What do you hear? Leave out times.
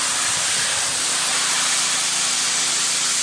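Pressure washer spraying a steady hissing jet of water against a truck's body to wash off the dirt.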